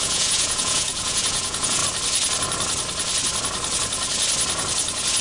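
Cast-iron sole of a Stanley No. 4 Bailey smoothing plane being rubbed back and forth on 500-grit sandpaper stuck to glass, a steady gritty rasping that swells and fades with each stroke. The plane sole is being lapped flat.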